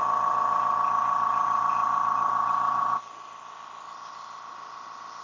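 Small airbrush air compressor motor running with a steady hum. About two and a half seconds in it drops sharply in loudness but keeps running, quieter.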